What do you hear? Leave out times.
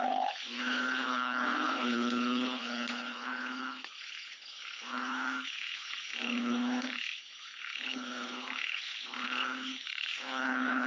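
Male truncate-snouted burrowing frogs (Glyphoglossus molossos) calling in a chorus.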